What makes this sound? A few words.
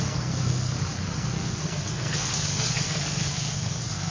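background hum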